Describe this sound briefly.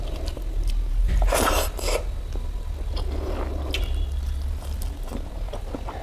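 Close-miked eating sounds: chewing a mouthful of fried rice and Manchurian, with fingers mixing the rice on a steel plate, in a string of short soft wet smacks and rustles.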